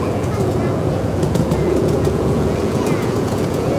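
Steady low rumble of a miniature ride-on train running along its track, with people talking faintly over it.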